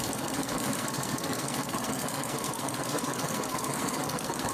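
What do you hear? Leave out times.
Multi-needle commercial embroidery machine with a sequin attachment stitching at speed: a fast, even clatter of needle strokes.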